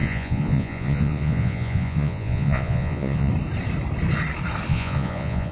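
Wind buffeting a phone microphone, a choppy low rumble, with a brief knock just after the start.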